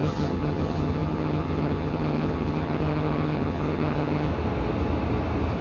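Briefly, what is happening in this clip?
Subway train running, heard from inside the carriage: a steady rumble with a few short sharp clicks.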